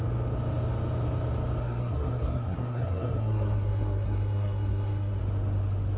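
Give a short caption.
Piston engine and propeller of a single-engine light aircraft heard from inside the cockpit, droning steadily on approach.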